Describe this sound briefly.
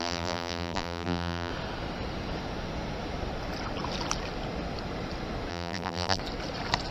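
Water splashing and sloshing beside a kayak as a hooked fish thrashes at the surface and is reached for by hand, with scattered sharp splashes and knocks.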